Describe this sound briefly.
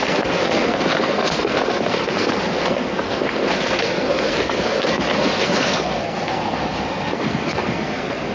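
Footsteps of a group walking on a dirt and gravel path: many irregular crunching steps over a steady noisy background.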